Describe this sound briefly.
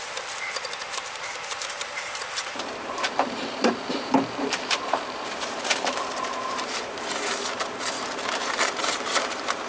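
Paper towel rustling and rubbing against a kitchen knife's blade as it is wiped clean in a sharpening jig, with scattered small clicks of handling.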